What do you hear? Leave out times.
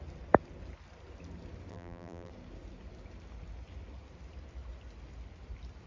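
Rain pattering on wet brick paving, a steady hiss with scattered drop ticks over a low rumble.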